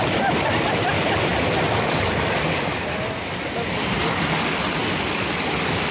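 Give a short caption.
Rushing river water, a steady even noise.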